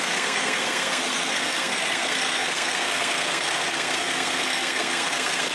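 Cummins diesel engine in a 1930 Moore Speedcrane running steadily, heard close up.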